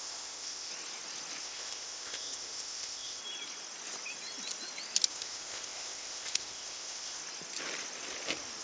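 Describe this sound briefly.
Insects chirring in a steady high chorus with a fast pulsing beat, broken by a few sharp clicks.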